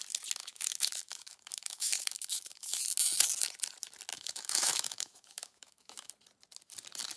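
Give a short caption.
A 2021 Donruss Football retail card pack's wrapper being torn open and crinkled.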